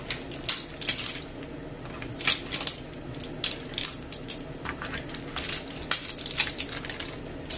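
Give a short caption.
Opened clam shells clacking and clinking against each other and the pan as a spoon stirs them, with irregular sharp clicks throughout.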